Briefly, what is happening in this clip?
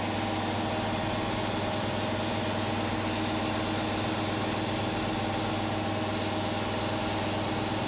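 1995 Haas VF-3 CNC mill cutting with coolant spraying: a steady hiss of spray over several steady machine tones.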